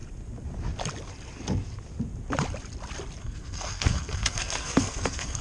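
Water splashing and knocking beside a kayak as a tautog is netted alongside: a run of irregular sharp splashes, the loudest about two thirds of the way in, over wind rumbling on the microphone.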